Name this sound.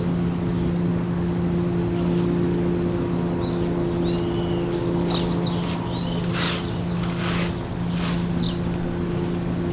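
bird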